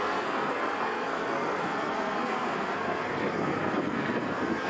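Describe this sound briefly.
Wind rushing over a camcorder's built-in microphone, swelling and easing in gusts.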